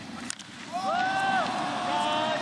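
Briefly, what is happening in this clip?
Stadium crowd murmur.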